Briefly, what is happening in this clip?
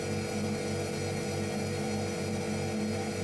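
A steady mechanical drone: a low hum made of several held tones, with a fast, even pulsing underneath.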